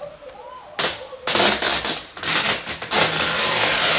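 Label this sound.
scraping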